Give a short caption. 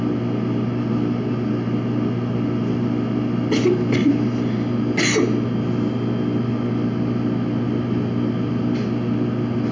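Steady low machine hum of a quiet room.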